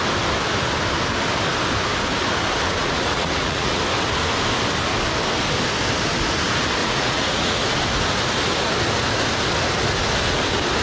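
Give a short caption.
Waterfall.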